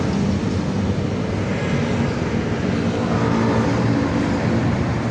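Road traffic: trucks and cars driving past with a steady engine hum, one vehicle passing close and louder about three and a half seconds in.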